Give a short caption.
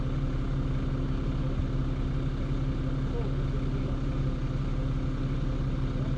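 Fire truck's diesel engine running steadily to drive the hydraulics of a PMT-25D aerial platform while its boom is raised, with a steady hum.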